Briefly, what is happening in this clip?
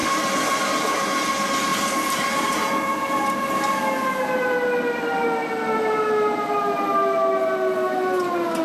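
Copier 16 CB pipe severing and beveling machine running as it machines a steel pipe: a loud whine of several pitches that holds steady.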